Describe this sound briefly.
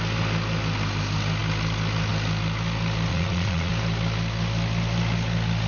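Ferguson TE-A tractor's four-cylinder petrol engine running steadily under load while pulling a plough.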